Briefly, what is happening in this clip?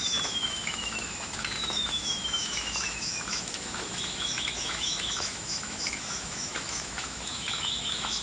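Golden-bellied gerygone singing.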